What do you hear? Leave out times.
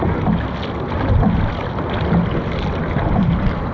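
Water splashing and rushing around a paddled dragon boat, with irregular sharper splashes over a steady wash of noise.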